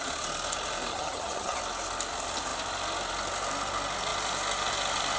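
Caterpillar 944 wheel loader's diesel engine running steadily as the machine works with a palm trunk in its grapple, under a constant hiss.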